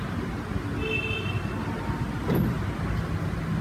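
Steady low background rumble, with a single short knock about two and a half seconds in.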